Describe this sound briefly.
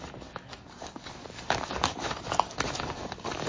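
Plastic packaging crinkling and rustling as cross-stitch kits are handled, with irregular light clicks and taps.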